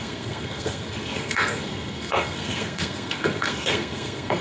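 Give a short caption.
Kitchen knives knocking on wooden cutting boards as boiled egg and parsley are cut: irregular single taps, about a dozen.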